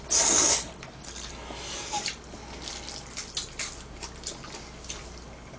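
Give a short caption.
Gan-jjajang noodles in black bean sauce being slurped.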